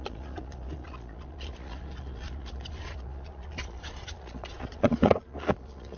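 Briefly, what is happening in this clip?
Raccoons' claws scraping and clicking on a vehicle's plastic door sill as they climb up and reach in, with scattered scrapes and clicks over a steady low hum.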